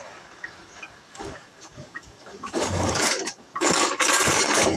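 Hand-washing at the kitchen sink: a few faint clicks, then running water and rubbing hands in two noisy stretches, the louder one in the second half. It ends with a sharp knock.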